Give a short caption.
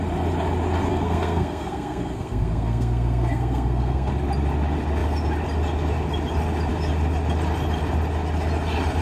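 Heavy diesel earthmoving machinery running steadily under load.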